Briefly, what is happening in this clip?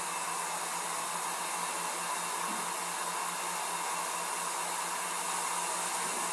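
Electric honey extraction machinery, most likely the extractor's motor, running with a steady whir and hum while honey is being extracted.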